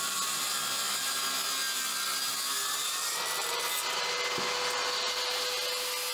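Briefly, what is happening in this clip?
Woodworking power tools cutting and sanding wood, heard in several separate stretches.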